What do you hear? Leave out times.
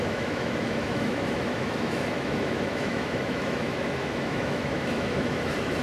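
New York City subway train running: a steady rumble and rail noise heard from inside the car, with another train moving alongside on the next track.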